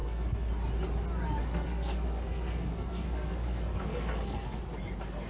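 Open-sided safari ride truck driving on a gravel track, its engine giving a steady low rumble under road and tyre noise as it swings around. Faint rider chatter runs beneath it.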